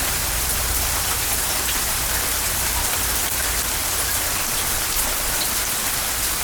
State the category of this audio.
Soundscapes > Nature